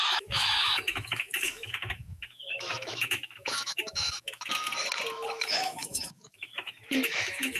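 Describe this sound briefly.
Computer keyboard being typed on and clicked, in short irregular clicks.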